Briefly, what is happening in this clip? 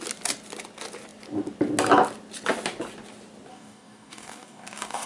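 Paper coffee filters crinkling and rustling in irregular bursts as they are pressed down over the mouths of glass jars and held with rubber bands, with a couple of louder handling noises.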